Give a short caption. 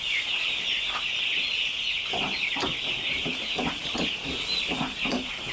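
A flock of broiler chicks peeping continuously, many birds at once, slowly growing fainter, with a few faint clicks. The chicks have been chilled by heavy disinfectant spraying.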